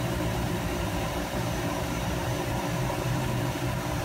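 A steady low electrical hum with a faint even hiss, unchanging throughout, with no distinct knocks or clicks.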